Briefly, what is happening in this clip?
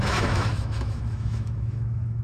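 A few metallic clicks as the drain plug is worked loose.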